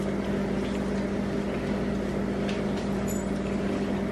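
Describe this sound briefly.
Steady, unchanging mechanical hum with a low pitched drone, with a few faint clicks of plastic forks and eating sounds over it.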